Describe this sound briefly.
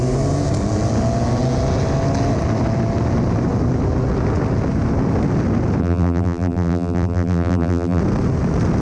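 BMW R 1200 GS Adventure's boxer twin accelerating hard.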